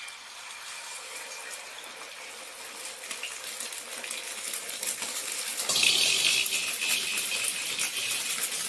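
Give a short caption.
Egg flatbread (anda poli) sizzling as it fries on a hot pan.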